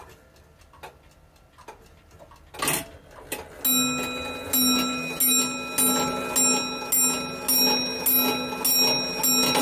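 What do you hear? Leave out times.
Reproduction Comtoise wall clock ticking steadily.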